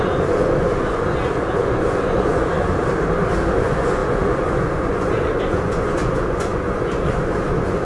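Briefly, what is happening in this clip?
The inside of a SEPTA Regional Rail electric train car while it is moving: a steady rumble of wheels on the track with a steady hum.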